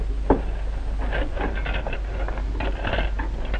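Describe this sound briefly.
Track workers' steel tamping tools and shovels striking and digging into crushed-stone railway ballast beneath the rails, packing it under the sleepers.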